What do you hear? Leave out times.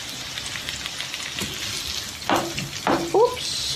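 Sliced onion and green bell pepper sizzling in a hot square grill pan, with a handful of sharp clicks as tongs turn them against the pan.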